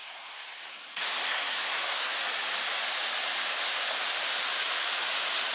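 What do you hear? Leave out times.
A waterfall cascading into a pool.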